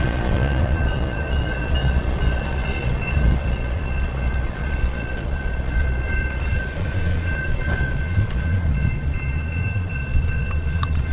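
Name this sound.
freight train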